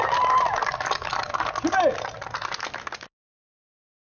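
A crowd applauding, dense rapid clapping mixed with a few voices calling out. The applause fades, then cuts off abruptly a little past three seconds in.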